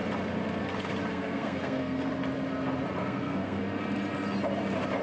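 Caterpillar tracked excavator's engine running steadily while its demolition attachment tears into a wood-framed building, with timber splintering and debris crashing and clattering.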